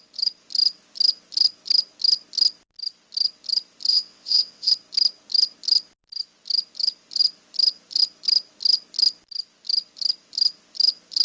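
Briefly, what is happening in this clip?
Insect chirping like a cricket.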